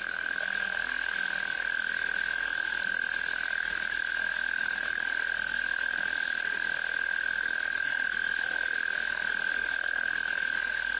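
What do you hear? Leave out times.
Frog chorus at a waterhole at night: one steady, unbroken high-pitched trill.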